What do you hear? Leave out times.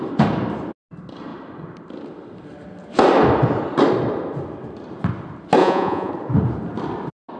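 Tennis ball being hit by rackets and bouncing on the court during rallies.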